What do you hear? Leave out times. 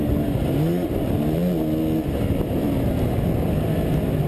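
Dirt bike engine heard from on board, revving up and dropping back over and over as the rider works the throttle and shifts along a motocross track.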